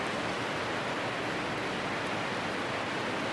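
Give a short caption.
Steady, even hiss of rain falling, with no change in level.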